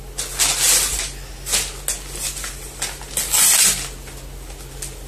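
Rustling and crinkling of a garment's packaging being handled and opened, in several short bursts, the loudest about three and a half seconds in.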